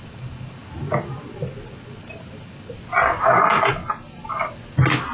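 Household handling noise: a few seconds of quiet, then a burst of rustling and clatter as objects are moved, with small taps and one sharp knock about five seconds in.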